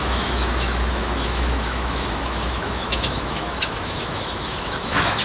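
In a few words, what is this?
siskin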